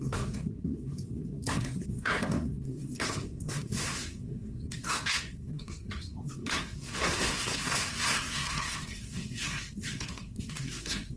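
Crumpled paper burning in a fireplace grate, crackling and popping irregularly, with a busier run of crackling a little past the middle. A steady low hum runs underneath.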